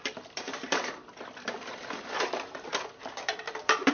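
Clatter of hard household objects being handled: a quick, uneven run of knocks and scrapes, loudest about four seconds in.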